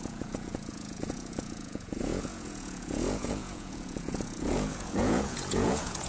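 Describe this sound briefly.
Trials motorcycle engine idling, with quick throttle blips that rise and fall in pitch.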